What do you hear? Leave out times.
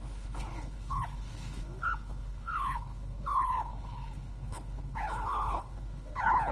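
Young beagle puppies whimpering.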